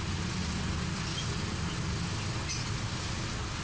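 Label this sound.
lovebird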